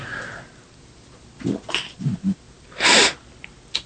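One short, sharp burst of breath noise from a person about three seconds in, like a sneeze. A few faint low murmurs come before it, over quiet room tone.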